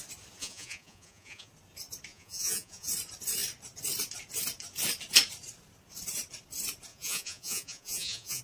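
Large tailor's shears cutting through fabric folded four layers thick: a run of short snips and rasping cuts at about two a second, with a brief pause after the first cut.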